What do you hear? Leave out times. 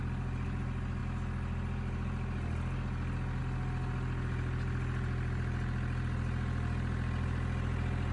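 Kubota L2501 compact tractor's three-cylinder diesel engine running steadily as the tractor pushes clay with its front loader bucket, growing louder as it draws closer.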